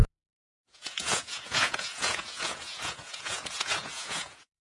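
Irregular crackly rustling of paper banknotes being handled in a hand, on and off for about three and a half seconds.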